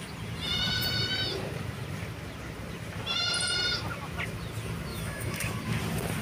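Two drawn-out, high-pitched animal cries, each just under a second long, about two and a half seconds apart, over a faint steady low hum.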